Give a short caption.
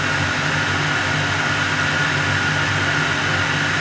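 Steady, unchanging noise like a fan or hiss, with a low hum and a thin steady tone under it; no bird calls or other distinct sounds stand out.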